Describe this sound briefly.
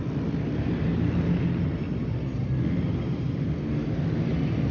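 Engines of racing quad ATVs and monster trucks running together in a loud, steady drone that swells and eases as the quads circle the track.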